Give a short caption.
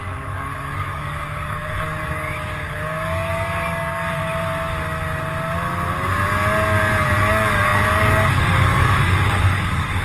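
2002 Arctic Cat ZR 800 snowmobile's two-stroke twin engine running under way.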